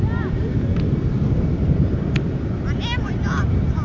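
Wind buffeting the microphone with a steady low rumble, while young footballers' shouts carry across the pitch just after the start and again near the end. Two short, sharp knocks come about one and two and a half seconds in.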